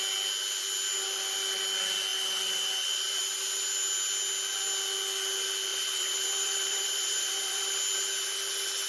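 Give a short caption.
Steady hiss with a constant whine from a small motor running, over soft irregular scraping of a craft knife cutting along the edges of carved pine.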